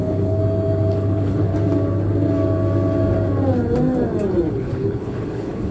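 Scania K420 coach's diesel engine running at steady revs, then the revs fall away about three and a half seconds in.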